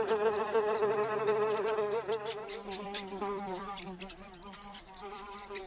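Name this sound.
fly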